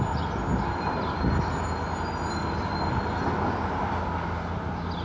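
Demolition excavator's diesel engine running steadily while its grab works at the building, with a few knocks of breaking and falling rubble in the first two seconds.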